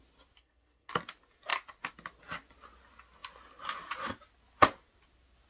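Plastic clicks and rattles of a Scorpion EXO-Tech modular helmet's chin bar being unlatched and swung up and back over the shell, ending in one loud, sharp snap.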